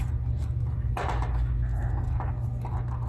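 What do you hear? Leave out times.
Small clicks and scrapes of a screwdriver turning out screws from a laptop's plastic chassis, a few sharper ticks among them, over a steady low hum.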